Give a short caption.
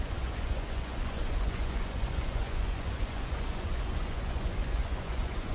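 Mountain river rushing in whitewater rapids over boulders below a waterfall: a steady, unbroken rush of water with a deep low rumble underneath.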